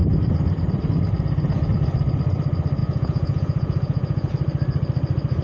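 Engine of the two-wheeler being ridden, running steadily with a fast, even low pulse.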